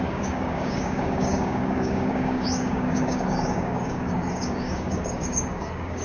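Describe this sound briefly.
Small birds chirping in high, quick notes.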